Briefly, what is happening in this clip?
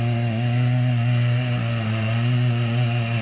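Chainsaw running at steady high revs as it cuts into the base of a large tree being felled.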